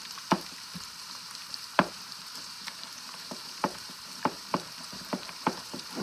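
A spoon stirring thick peanut butter and maple syrup in a plastic mixing bowl, knocking against the bowl at uneven intervals, about one or two knocks a second, over a steady faint hiss.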